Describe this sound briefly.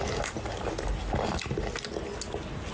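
Close-miked eating sounds: chewing and wet mouth clicks on a soft cream-filled pastry and a snow skin mochi filled with mango and cream.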